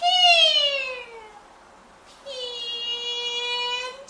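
Kun opera female voice in stylized delivery: a high, drawn-out syllable sliding down in pitch, then after a short pause a long, steady held note near the end.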